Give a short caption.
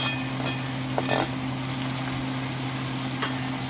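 Stir-frying in a nonstick frying pan: food sizzles steadily while a utensil scrapes and taps sharply against the pan.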